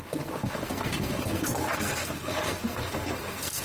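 Footsteps of a man walking on a wooden boardwalk: an irregular run of knocks and scuffs.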